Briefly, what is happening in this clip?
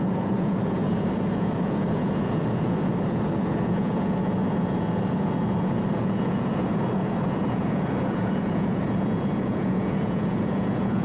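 Steady running noise of a JR East E4 series double-deck Shinkansen at speed, heard inside the vestibule deck: an even rumble of the train on the rails, strongest low down, with no letup or change.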